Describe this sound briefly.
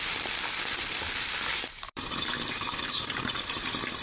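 Mini sweet peppers frying in hot olive oil in a pan: a steady sizzle with fine crackles.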